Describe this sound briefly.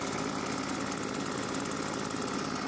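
Husqvarna 150BT backpack leaf blower's two-stroke engine running after a carburetor clean-out and new diaphragm gasket.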